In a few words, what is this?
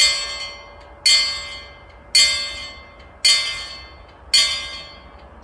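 railroad crossing bell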